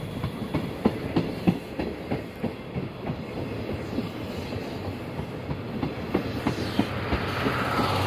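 Steam-hauled passenger coaches rolling past close by, their wheels clattering over the rail joints in an uneven run of sharp clicks and knocks over a steady rumble.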